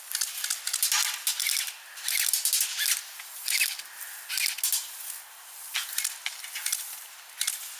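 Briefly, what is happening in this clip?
Airsoft guns firing: sharp, light snapping pops, single shots and short rapid clusters scattered throughout.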